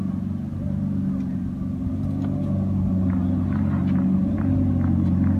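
Drag car engine idling with a steady low hum that slowly grows louder, with faint light ticks through the middle.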